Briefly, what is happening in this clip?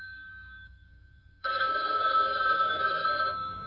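A ringing tone, heard as two rings.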